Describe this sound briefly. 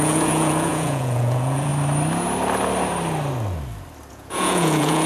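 Jeep Grand Cherokee's engine revving under load as it climbs a steep slope off-road, the revs swinging up and down again and again as the throttle is worked.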